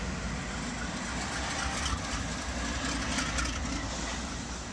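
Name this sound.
diesel locomotive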